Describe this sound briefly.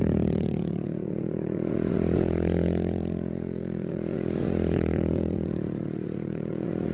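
Small engine of a tracked stand-up mini snow sled revving hard as it spins in tight circles on snow.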